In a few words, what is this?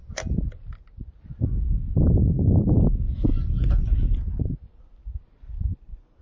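wind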